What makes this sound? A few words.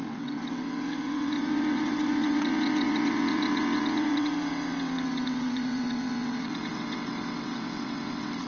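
lure machine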